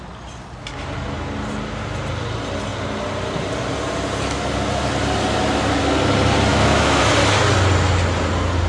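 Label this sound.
vehicle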